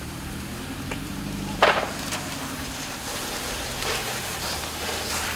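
Junked cars burning in a large fire: crackling and popping over a steady low drone, with one loud sharp pop about one and a half seconds in, the kind of bang of tires bursting in the heat.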